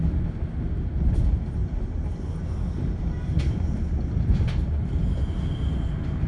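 Double-decker bus on the move, heard from inside the upper deck: a steady low engine and road rumble, with three sharp rattles or clicks from the bodywork.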